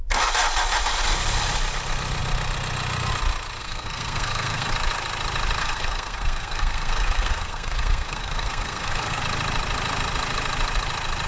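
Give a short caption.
Subaru Outback's 2.0-litre boxer diesel engine idling warm in the open engine bay.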